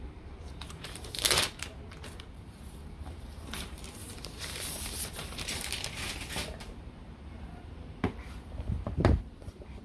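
A laptop's thin protective cover sheet being crinkled and peeled off a new MacBook Air, with a sharp rustle about one and a half seconds in and a longer crinkling stretch in the middle. Near the end there is a light knock, then a heavier thump as the laptop is handled and lifted against its cardboard box.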